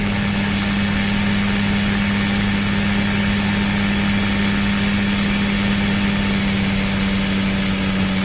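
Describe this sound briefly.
Gyroplane's engine and propeller droning steadily in cruise flight, holding one even pitch throughout.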